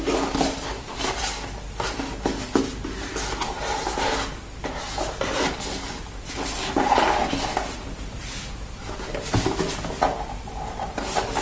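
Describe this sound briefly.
Hands unpacking a boxed collectible: cardboard boxes sliding, rubbing and tapping.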